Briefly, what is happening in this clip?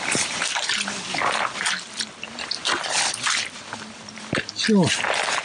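Footsteps in gumboots squelching through swampy mud and wet moss, an irregular run of wet steps.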